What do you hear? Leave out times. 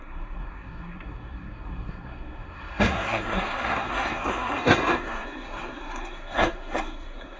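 Dashcam recording inside a moving car: a low steady engine and road hum.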